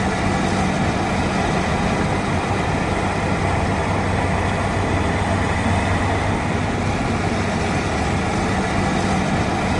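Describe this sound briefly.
Claas Lexion combine harvester running steadily under load while harvesting, a continuous engine and machinery hum with a low steady drone.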